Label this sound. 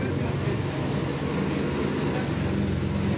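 street traffic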